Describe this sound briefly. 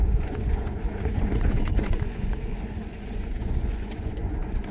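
Mountain bike riding fast over a leaf-covered dirt trail: wind buffeting the microphone with a low rumble, tyres rolling over the ground, and frequent small knocks and rattles from the bike over bumps.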